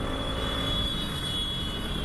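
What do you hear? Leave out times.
Bajaj Pulsar NS200 motorcycle's single-cylinder engine running while the bike is ridden through traffic.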